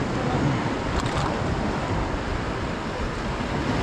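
Steady rush of sea surf washing against rocks, mixed with wind buffeting the microphone.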